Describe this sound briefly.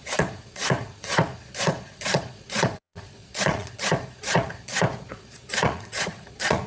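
Chef's knife slicing bitter melon (ampalaya) on a wooden cutting board.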